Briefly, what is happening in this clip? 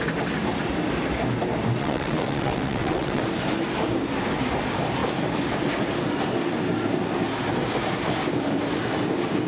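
Loaded freight wagons rolling past at close range, their wheels clattering steadily over the rail joints.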